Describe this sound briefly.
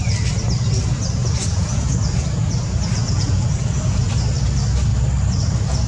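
Forest ambience: a steady high-pitched chorus of insects and chirping birds over a low rumble, with a few short ticks scattered through it.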